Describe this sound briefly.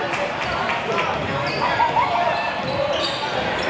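Basketball game in play in a reverberant school gym: a basketball bouncing on the hardwood floor amid constant calls and shouts from players and spectators.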